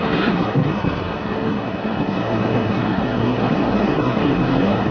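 A GMC's engine running steadily as it creeps slowly forward onto a car-hauler trailer, with wind on the microphone through the open driver's door.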